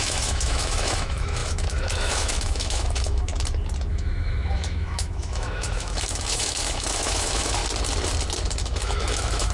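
Clear plastic zip-lock bag crinkling as hands rummage through it, with small clicks of floss bobbins knocking together, in an uneven run of rustles.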